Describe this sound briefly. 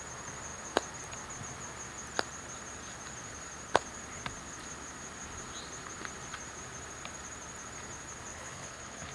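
Insects trilling steadily in a high, evenly pulsing drone, with a few sharp clicks and knocks scattered through.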